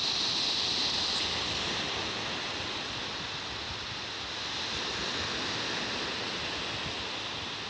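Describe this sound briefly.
Small surf breaking and washing up a sandy beach, a steady wash of noise, with wind buffeting the microphone in low gusts.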